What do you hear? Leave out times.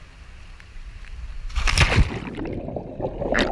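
Water sloshing and splashing around the camera as it is dipped into a rocky pool below a waterfall.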